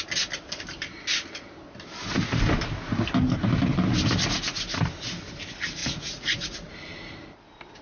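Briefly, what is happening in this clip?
Plastic packet crinkling and rustling in bursts as it is torn open and handled.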